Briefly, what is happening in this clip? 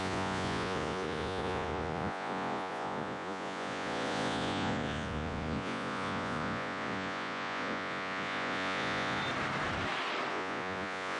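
Highway traffic noise: a steady rush of moving vehicles, swelling each time one passes close, with engines running nearby.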